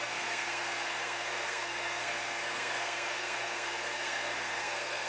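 Embossing heat gun running steadily, blowing hot air to melt a layer of Ultra Thick Embossing Enamel powder on a small paper die-cut; it stops at the very end.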